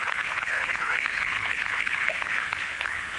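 Hissing, crackling radio static in a narrow, tinny band with faint indistinct voices under it: a space-to-ground radio link with mission control.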